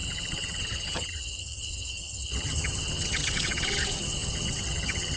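Crickets and other night insects calling faintly: a steady high-pitched drone with short bursts of rapid chirping pulses that come and go.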